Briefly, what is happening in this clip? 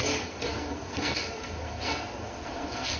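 Irregular light clicks and knocks of metal parts as a Spin-Loc air cylinder is turned by hand onto a GunPower SSS PCP air rifle.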